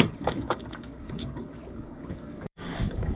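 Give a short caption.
Steady wind and water noise around an open fishing boat.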